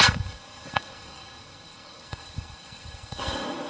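A single short, loud burst of noise right at the start, lasting about a third of a second, then one faint click about a second in; the rest is nearly quiet.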